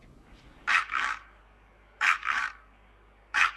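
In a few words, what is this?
scraping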